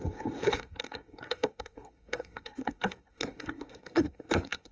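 Scissors cutting sellotape on a cardboard box: a run of quick, irregular snips and clicks, a few of them sharper and louder in the second half.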